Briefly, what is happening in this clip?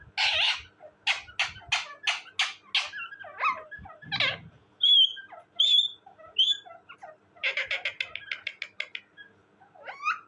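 Indian ringneck parakeet calling and chattering.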